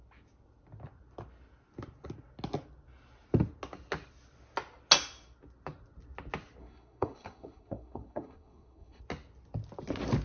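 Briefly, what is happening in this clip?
Paper-crafting handling sounds: an irregular run of taps, clicks and thunks as card stock, paper pieces and craft tools are picked up and put down.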